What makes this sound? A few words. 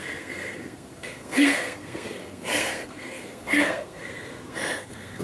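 breathing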